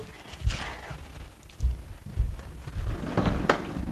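A few faint, scattered low thumps and rustles, with a sharper short knock about three and a half seconds in: handling and movement noise while the streaming setup is being moved and settled.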